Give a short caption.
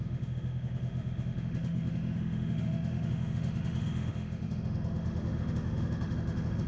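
Yamaha Bravo snowmobile's single-cylinder two-stroke engine running at a steady idle.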